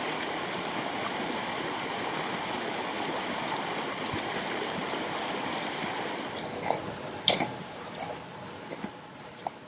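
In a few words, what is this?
stream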